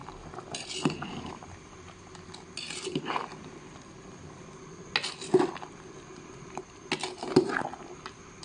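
Metal spoon stirring sliced bananas in coconut milk in a metal pot: about four short bouts of scraping and knocking against the pot, roughly two seconds apart, with the sharpest knocks a little past halfway and near the end.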